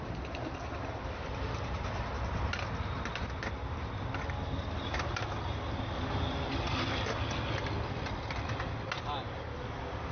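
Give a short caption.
Skateboarding on concrete: wheels rolling and a series of sharp clacks and knocks from the board's pops, truck hits and landings.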